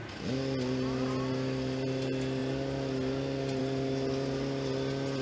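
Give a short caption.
A steady low mechanical hum with evenly spaced overtones.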